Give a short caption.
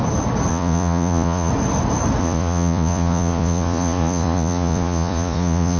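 A high insect trill runs steadily, pulsing evenly.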